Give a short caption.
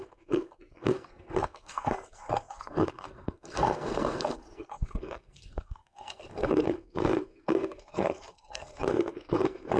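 Ice cubes being bitten and chewed close to the microphone.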